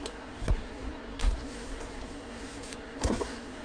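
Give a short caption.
Boxes and a bagged jersey being handled on a table: a few sharp knocks and thumps, with plastic crinkling and rustling between them, over a steady hum.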